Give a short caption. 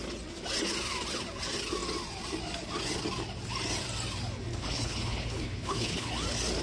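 Rubbing and handling noise on a phone's microphone as it is carried about.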